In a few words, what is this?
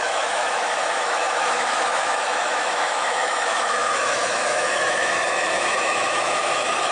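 hair dryer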